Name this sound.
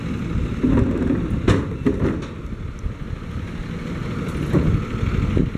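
truck engine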